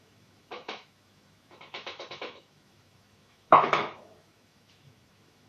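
Light clatter of small kitchen utensils on plastic: a spoon and a small plastic sieve knocking against a dish and the tabletop. A couple of clicks, then a quick run of rapid taps, then one louder knock about three and a half seconds in.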